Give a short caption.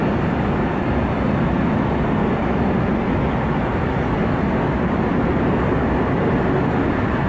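Steady low rumble of urban background noise in an enclosed courtyard.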